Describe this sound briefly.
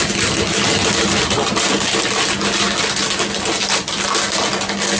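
Unpacking and handling noise: a dense run of small clicks, taps and rustles.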